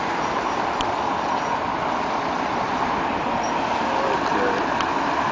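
Steady road traffic noise from cars passing on a busy road, an even wash of tyre and engine sound.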